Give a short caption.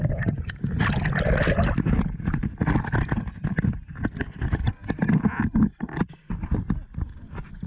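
Choppy seawater sloshing and splashing against a camera held at the waterline, with bubbling and many small knocks as it dips in and out of the surface.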